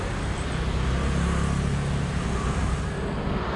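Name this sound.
traffic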